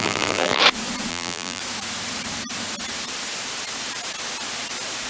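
Kitfox light aircraft engine starting up, with rapid, even pulses in about the first second. It cuts abruptly to a steady hiss.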